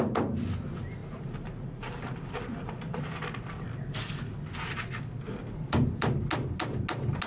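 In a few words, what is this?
handsaw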